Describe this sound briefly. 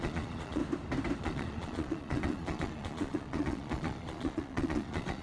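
An E233-series electric commuter train passes close by, its wheels clacking rhythmically over the rail joints.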